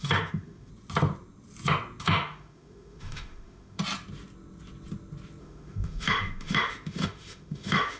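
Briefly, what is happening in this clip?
A kitchen knife chopping onion on a wooden cutting board.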